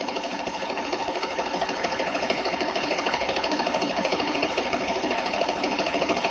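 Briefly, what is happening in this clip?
Pfaff 294 sewing machine running steadily while stitching through fabric.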